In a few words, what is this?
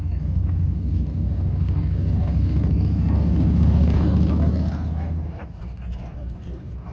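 motorcycle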